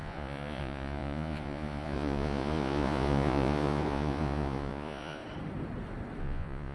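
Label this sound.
sea waves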